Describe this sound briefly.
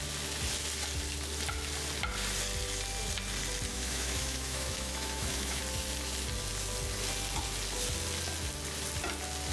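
Lamb shanks and diced onions sizzling as they brown in a hot non-stick frying pan. Metal tongs click and scrape against the pan a few times as the shanks are turned.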